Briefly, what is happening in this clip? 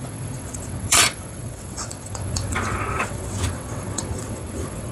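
Thin double-pointed knitting needles clicking softly as stitches are worked, with yarn rustling.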